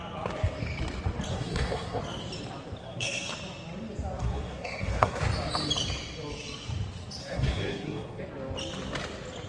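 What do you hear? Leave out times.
Indistinct voices talking in a large indoor sports hall, with scattered thumps and knocks throughout.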